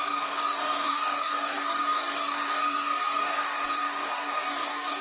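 Klaz stand mixer running steadily, its beater whipping cake batter in a steel bowl; a constant motor whine and hum with no change in speed.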